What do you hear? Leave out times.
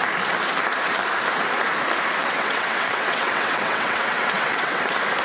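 Audience applauding steadily and at length, a dense, even sound of many hands clapping.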